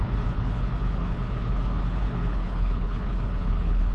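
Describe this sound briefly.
Steady engine drone and road noise heard from inside a truck cab cruising at highway speed.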